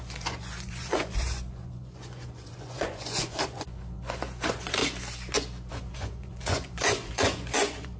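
An old water line being dragged out through cured spray-foam insulation inside a wall cavity: irregular crunching, scraping and snapping as the foam breaks away from the pipe, busiest near the end.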